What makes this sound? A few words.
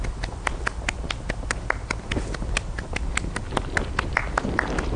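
clicks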